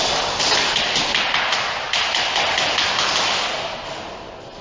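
Airsoft gunfire in an indoor arena: irregular sharp taps of shots and BBs striking cover, several a second, over a constant din that echoes in the hall, thinning out after about three and a half seconds.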